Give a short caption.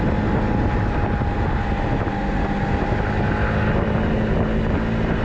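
Engine of a cruiser-style scooter running steadily at road speed, heard from the rider's seat with wind noise on the microphone.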